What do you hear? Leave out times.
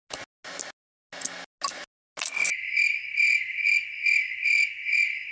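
A handful of sharp, separate clicks.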